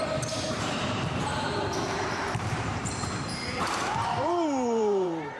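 Voices chattering in a large gym hall, with basketballs bouncing on the hardwood floor. About four seconds in, one voice calls out a long shout that falls in pitch.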